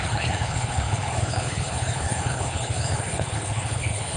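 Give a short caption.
Steady low engine rumble.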